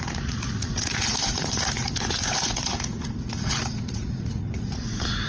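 Foil wrapper of a Pokémon TCG booster pack being torn open and crinkled. The crackly rustling is loudest in the first half and then settles into quieter handling.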